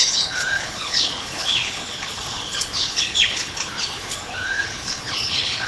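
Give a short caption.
Several birds chirping and calling throughout.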